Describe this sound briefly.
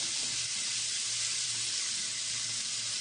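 Chopped shallots, tomatoes, garlic and dried red chillies sizzling in hot oil in a metal kadai while a metal spatula stirs them: a steady frying hiss with a few light knocks of the spatula against the pan.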